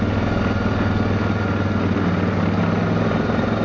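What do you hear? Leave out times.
ATV engine running steadily as it is ridden along a road, its pitch drifting a little up and down with the throttle.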